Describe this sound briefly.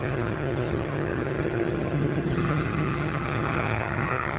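Airbus A380-861's four Engine Alliance GP7200 turbofans running as the airliner turns onto the runway and rolls, a steady distant jet rumble with a held hum.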